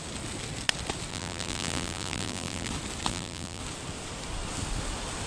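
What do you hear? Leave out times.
Wood campfire crackling, with scattered sharp pops over a steady hiss.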